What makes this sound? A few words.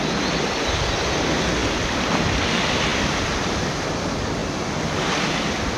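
ocean waves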